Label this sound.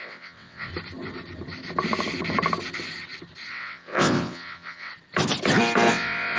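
electric motor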